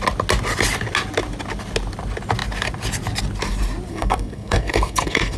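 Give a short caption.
Small clicks and light scraping as the metal back cover of a Sony WM-EX900 cassette Walkman is fitted and pressed onto its frame.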